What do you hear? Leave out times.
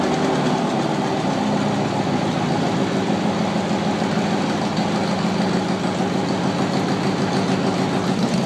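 Deutz-Allis 16 HP hydrostatic garden tractor engine running steadily at high speed.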